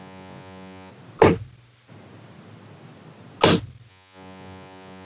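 Two steel-tip darts striking a bristle dartboard, two sharp thuds about two seconds apart.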